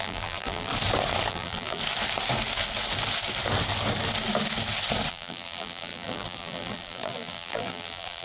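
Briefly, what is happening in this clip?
Minced beef frying with freshly added red onions, spring onions and garlic, sizzling steadily while a wooden spatula stirs and scrapes through it against the pan.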